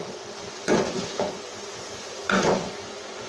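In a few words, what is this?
ladle stirring pan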